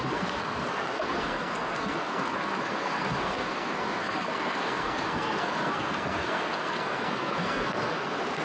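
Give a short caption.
Steady rush of water through a Class II river rapid, heard from a kayak, with occasional short sharp splashes or knocks against the hull.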